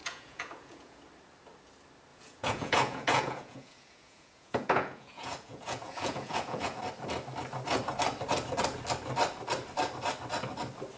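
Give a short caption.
Hand tools cutting white oak in repeated scraping and paring strokes.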